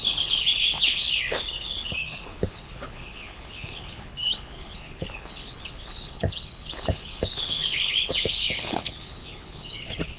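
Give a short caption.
Morning bird chorus: many songbirds singing overlapping chirping phrases.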